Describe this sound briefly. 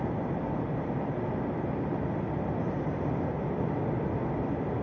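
Steady running noise of an X73500 diesel railcar under way, heard from inside the passenger cabin: an even low rumble of the moving railcar with a faint steady whine above it.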